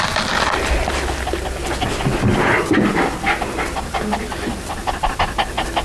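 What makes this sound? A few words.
dog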